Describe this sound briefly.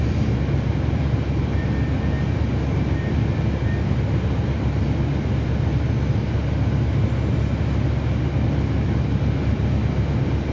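Cummins ISL9 diesel engine of a 2012 NABI 40-SFW transit bus running at a steady pitch, heard from inside the passenger cabin, with a deep hum under a constant wash of noise.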